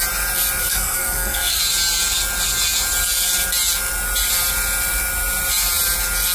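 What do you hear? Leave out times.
Electric nail drill with a fine pointed bit running with a thin, steady whine whose pitch wavers now and then. Short gritty bursts come and go as the bit grinds the polygel along the cuticle line.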